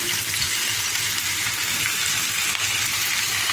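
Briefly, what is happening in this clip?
Sliced onion deep-frying in a pan of hot oil: a steady sizzle with fine crackling.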